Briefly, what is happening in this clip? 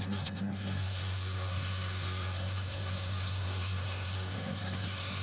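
Electric bench polisher running with a steady mains hum while a brass clock-winder key is pressed against its spinning buffing wheel, giving a constant rushing rub.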